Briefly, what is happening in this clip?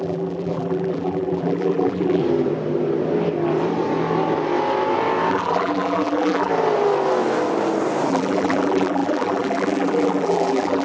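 Winged sprint cars' V8 engines running on a dirt oval.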